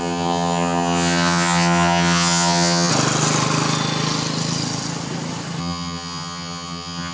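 A motor vehicle passing by, unseen: its engine hum and road noise swell to a peak about two seconds in, then fade away.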